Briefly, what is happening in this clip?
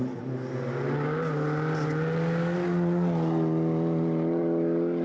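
VW Golf GTI hill-climb race car's engine revving hard, its pitch climbing through each gear and dropping off at gear changes and lifts for corners, over several passes with abrupt jumps between them.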